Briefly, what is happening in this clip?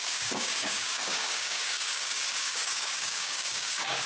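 Clattering and knocks of washing-machine parts being handled.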